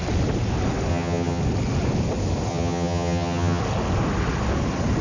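Steady rushing noise of a Suzuki four-wheel drive rolling over a loose gravel track, its tyres on the stones mixed with wind on the microphone.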